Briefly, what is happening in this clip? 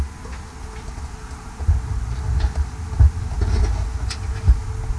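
Low, uneven rumbling and bumping from the camera being handled and repositioned.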